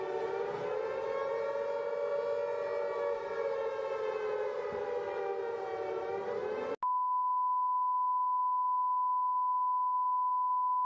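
A loud, sustained drone of several slowly wavering pitches, siren-like, cuts off about six and a half seconds in. After a brief gap, a steady single-pitch broadcast test tone, the reference tone that goes with TV colour bars, sounds for about six seconds and stops abruptly.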